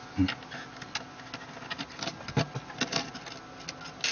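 A screwdriver and hands working on the metal chassis and circuit board of a vintage avionics receiver, making a soft knock about half a second in and then scattered light clicks and taps.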